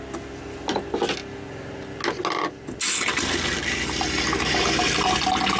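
A few clicks and knocks from the sink's faucet handles, then about two and a half seconds in water starts running from the faucet into the plastic sink basin, growing louder as it flows.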